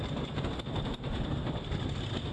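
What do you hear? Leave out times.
Bobsled running fast down an ice track, its steel runners rumbling and rattling over the ice in a steady loud roar with scattered sharp clicks, heard from a helmet-mounted camera.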